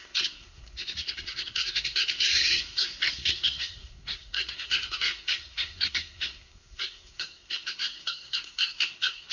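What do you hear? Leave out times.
Chickens clucking, a dense run of short sharp calls, over a low rumble.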